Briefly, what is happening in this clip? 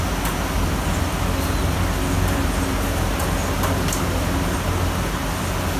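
Steady city rain: an even hiss with scattered sharp drop ticks, over a low, steady rumble of traffic.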